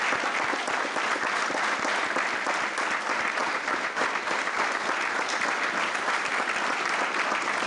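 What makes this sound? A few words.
applause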